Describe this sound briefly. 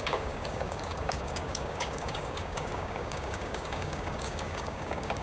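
Ground firework fountain hissing steadily as it sprays sparks, with scattered sharp crackles.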